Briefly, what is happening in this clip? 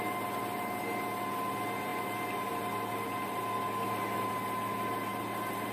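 International Harvester 3588 2+2 tractor's six-cylinder diesel running steadily under load, pulling a 25-foot disc through corn stubble, with a steady high whine over the engine drone.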